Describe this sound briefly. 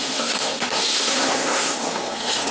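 Sheet of paper being folded and creased by hand.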